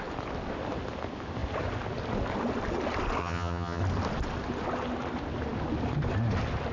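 Rain falling steadily on the surface of a flowing stream: an even hiss of water. One brief knock about halfway through.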